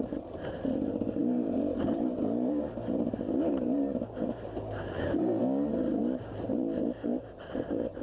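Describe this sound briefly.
KTM two-stroke enduro motorcycle engine heard from on board, revving up and down constantly as the throttle is opened and shut, with occasional clatter.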